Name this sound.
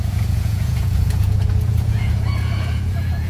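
wind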